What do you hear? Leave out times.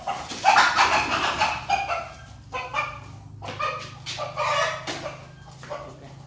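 Domestic chickens clucking.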